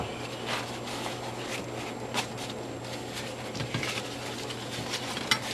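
Hands in rubber gloves folding a juicing cloth around a bamboo liner and orange pulp in a glass tray: soft rustling of fabric with a few scattered light clicks and taps.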